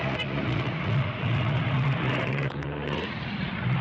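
Busy road traffic: vehicle engines running loudly beside the microphone, their pitch shifting as they speed up and slow down.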